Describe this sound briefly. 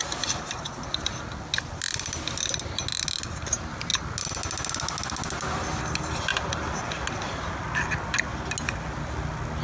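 Orvis Battenkill Large Arbor III fly reel's spool turned by hand, giving four short bursts of rapid ratchet clicking from its drag clicker. Small clicks and knocks of the reel being handled fall between them.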